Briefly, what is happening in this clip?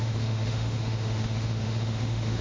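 A hexacopter drone's motors and propellers running with a steady hum and a faint high whine.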